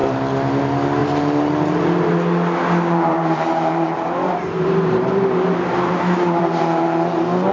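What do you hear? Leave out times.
Toyota Vios Challenge race cars, with 1.5-litre four-cylinder engines, accelerating hard past the track. The engine note climbs through each gear and drops sharply at upshifts several times.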